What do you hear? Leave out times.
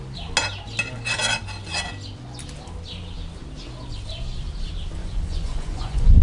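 Metal scraping and clinking as smoked beef ribs are pushed off a steel skewer with a fork onto a plate.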